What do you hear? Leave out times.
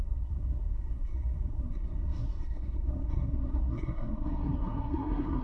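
A freight train running past.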